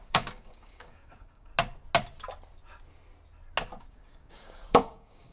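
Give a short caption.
A hammer driving a hand tool into solid ice frozen over an ice bath, chipping it apart.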